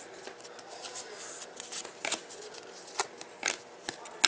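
Trading cards being flipped through by hand: the card stock slides and snaps with about half a dozen sharp clicks.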